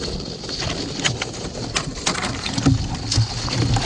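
Sea kayak pushing through thin skim ice: scattered sharp cracks and crackles as the ice breaks against the hull and paddle. A heavier low rumble joins about three seconds in.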